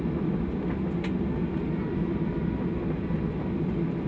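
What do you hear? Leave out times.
Cabin noise of a jet airliner taxiing: a steady low rumble of the engines and the wheels rolling, with a faint steady whine above it.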